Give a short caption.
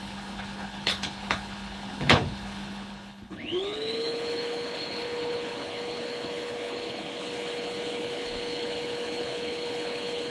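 A couple of sharp clicks.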